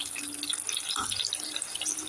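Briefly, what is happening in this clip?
Floured chicken breast pieces sizzling and crackling in hot oil in a frying pan as they are turned over with a fork to fry the other side, with a few light knocks of the fork against the pan.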